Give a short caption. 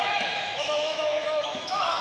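A basketball game in a gymnasium: a ball bouncing on the hardwood court amid the voices and shouts of players and spectators, all echoing in the hall.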